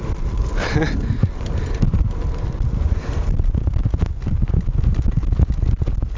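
Wind buffeting the microphone of a camera on a moving bicycle, a loud steady low rumble. From about halfway through, the bike jolts over a dirt track with many quick knocks and rattles.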